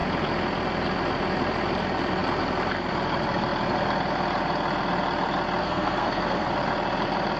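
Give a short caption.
Cummins NTA-855-A six-cylinder diesel of a 1994 Ford 9480 Versatile 4WD tractor running steadily, with no revving or change in speed.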